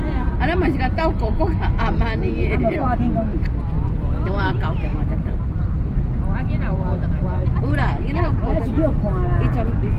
Bihu Park, Taipei City - Chat between elderly
Sitting in the park, Chat between elderly
Binaural recordings